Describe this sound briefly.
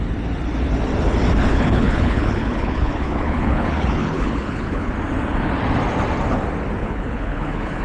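Cars driving past on a town street: engine and tyre noise swelling and fading with each pass.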